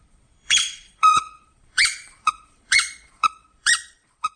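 Plush reindeer toy squeaking: a run of short, high squeaks, about two a second, each rising sharply in pitch.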